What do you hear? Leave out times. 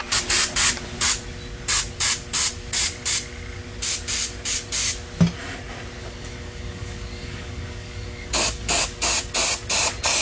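Gravity-feed airbrush spraying orange paint in short hissing bursts, laying down the first coat of orange.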